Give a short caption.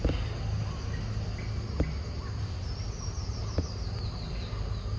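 Insects droning steadily at a high pitch.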